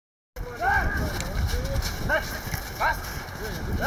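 Snow rugby players roaring together in a pre-match warm-up: a string of short yells that rise and fall, over low rumbling noise. The sound cuts in suddenly about half a second in, after silence.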